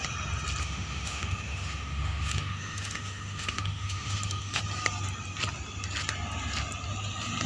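Diesel engines of a dump truck and excavators working in a sand pit, heard as a steady low rumble with a few faint higher tones and scattered clicks.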